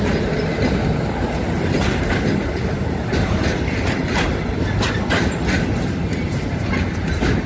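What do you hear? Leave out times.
Freight train of container flat wagons rolling past: a steady rumble of wheels on rail, with irregular clicks and knocks as the wheels run over rail joints.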